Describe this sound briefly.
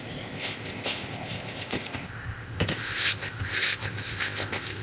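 Hands squeezing and kneading slime and squishy toys in turn. First comes a dense crinkly rubbing as a squishy ball toy is squeezed.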